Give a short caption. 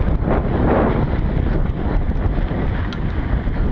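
Heavy wind buffeting on a helmet- or bike-mounted GoPro microphone while a mountain bike rides fast over dry dirt singletrack, with tyre rumble and rattle from the bike over the rough trail.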